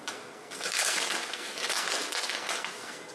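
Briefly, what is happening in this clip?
Rustling, crackly handling of shredded cheese being grabbed by hand and sprinkled over stuffed mini bell peppers, in two spells of bursts with a short click in between.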